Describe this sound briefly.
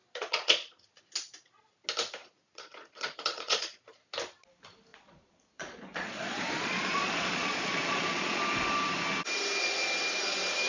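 A series of clicks and knocks as soft-bristled brushes are fitted to an old Phonola electric floor polisher.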